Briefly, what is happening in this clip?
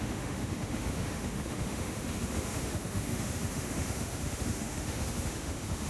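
Wind buffeting the phone's microphone: a steady, fluttering low rumble.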